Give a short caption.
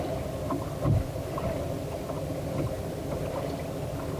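Steady low rumble aboard a small motorboat on open water.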